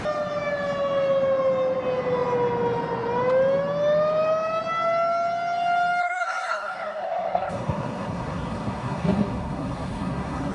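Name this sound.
siren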